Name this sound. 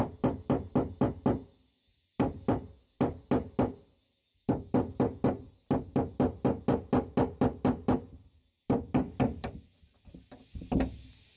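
hammer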